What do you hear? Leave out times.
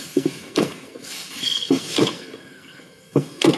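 Hand-lever cold welding machine for fine copper and aluminium wire: a rustling hiss first.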